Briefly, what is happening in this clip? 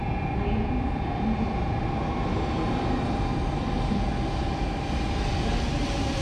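Shinkansen bullet train pulling into the platform and rolling slowly past at close range: a steady rumble of wheels on rail under a continuous high whine.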